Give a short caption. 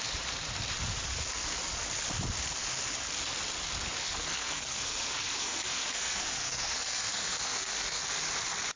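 Fountain jets splashing into a shallow pool.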